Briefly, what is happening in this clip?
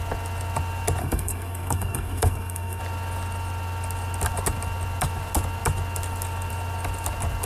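Computer keyboard keys being typed in irregular bursts of clicks.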